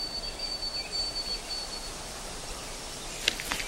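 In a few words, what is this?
ambience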